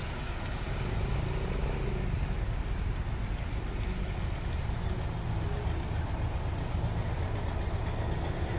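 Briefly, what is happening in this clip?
Heavy trucks driving past on a wet road.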